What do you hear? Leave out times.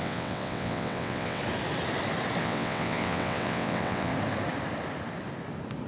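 Small sea waves washing and breaking on a rocky shore.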